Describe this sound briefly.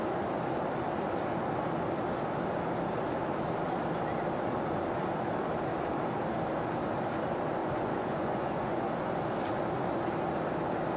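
Steady, even cabin noise inside a jet airliner in flight: the drone of the engines and the rush of air past the fuselage.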